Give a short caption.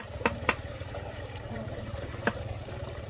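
Sharp clicks and scrapes as wild tubers are handled and cleaned.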